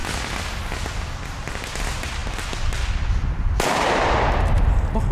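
FireEvent Super II firecracker: the lit fuse hisses and sputters for about four seconds, then the firecracker goes off with one sharp, loud bang, followed by small ticks of scattered debris.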